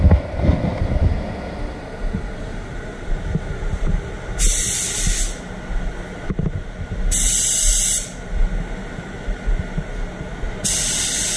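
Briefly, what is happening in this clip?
Compressed-air paint spray gun.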